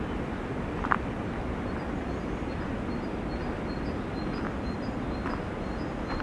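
Wind rushing steadily through the forest trees, with a bird singing a quick run of short, high repeated notes from about two and a half seconds in. A few short cracks or knocks stand out, the sharpest about a second in.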